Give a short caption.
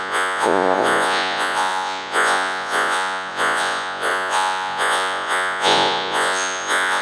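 Table tennis rallies: the plastic ball clicks in quick succession off the paddles and the table, with short gaps between points.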